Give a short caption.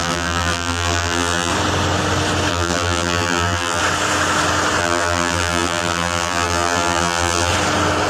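Union Pacific diesel locomotives working under load as they ram through snow drifts, the engines running steadily loud.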